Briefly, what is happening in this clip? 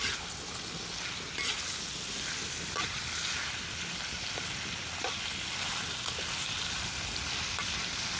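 Mushrooms sizzling in a steel wok as they are stir-fried, with the metal ladle scraping and clinking sharply against the pan at irregular moments.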